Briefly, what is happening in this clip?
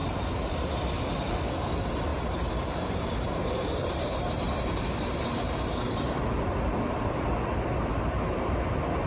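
N700-series Shinkansen pulling in along the platform, its rolling noise growing steadily louder as it nears. A high hiss cuts in and out several times over the steady rumble.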